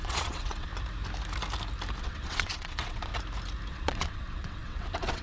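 Small plastic toy pieces clicking and clattering against each other as a hand rummages through a box of them, in scattered sharp clicks. A steady low hum runs underneath.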